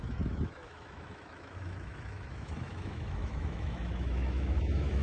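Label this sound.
vehicle engine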